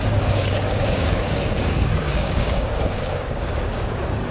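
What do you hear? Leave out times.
Fiat Panda 4x4 driving fast through a shallow river and over gravel, heard from a camera beside its front wheel.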